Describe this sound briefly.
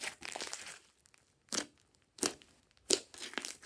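Hands kneading and squeezing glossy slime, giving clusters of sticky crackles and pops.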